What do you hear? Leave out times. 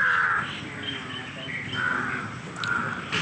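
Birds calling: a series of short, harsh calls.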